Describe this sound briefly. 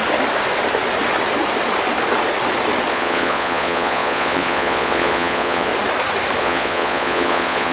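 Steady rushing of a running stream: continuous water noise with no breaks.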